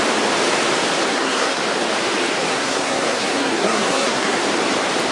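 Steady rush of wind and waves off a choppy, whitecapped sea.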